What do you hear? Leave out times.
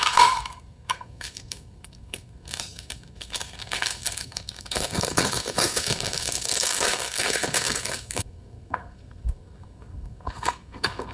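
Small plastic beads and glitter toppings shaken and poured out of small plastic containers onto slime.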